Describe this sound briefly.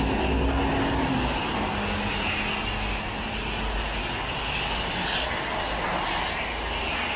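Steady hiss of light rain and traffic on a wet city road.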